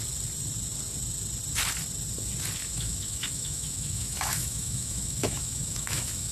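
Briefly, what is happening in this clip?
Steady high-pitched insect chorus, with a few soft scattered clicks and rustles from close by.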